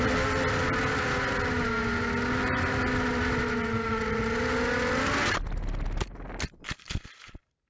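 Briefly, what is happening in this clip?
Brushless motors and propellers of a 250-size FPV racing quadcopter whining, heard from its onboard camera, with several tones wavering up and down as the throttle changes.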